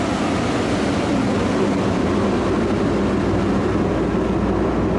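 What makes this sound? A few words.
engine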